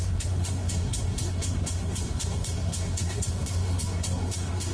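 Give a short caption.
Sri Lankan diesel passenger train rolling slowly out of the station, its carriages passing with a steady low engine drone and a fast even ticking from the wheels.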